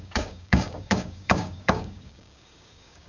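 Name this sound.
axe chopping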